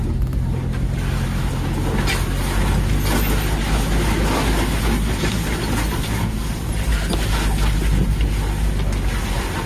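Land Rover Freelander driving over rough ground: engine running steadily under tyre and body noise, with a few sharp knocks.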